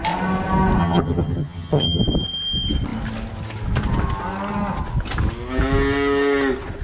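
Suckler cows mooing: three moos, the last one about a second long and the strongest, with some knocking and clatter between them.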